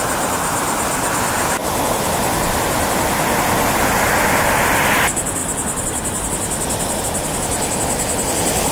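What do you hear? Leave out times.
Steady noise of breaking ocean surf and wind, with no distinct events. Its tone shifts suddenly several times, at cuts between shots.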